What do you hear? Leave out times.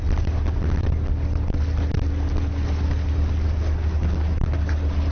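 Wind buffeting the microphone.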